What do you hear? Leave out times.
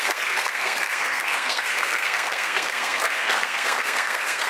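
Audience applauding steadily as the cast takes its curtain call.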